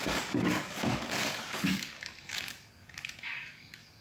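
Clear plastic packaging bag crinkling and rustling as it is handled, with a few light knocks among the rustle.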